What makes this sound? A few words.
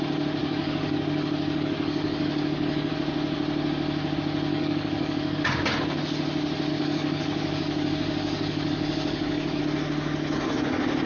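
rocket motor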